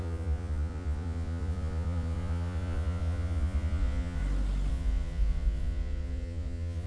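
Light dump truck's diesel engine running at low, steady revs as the truck drives slowly past close by.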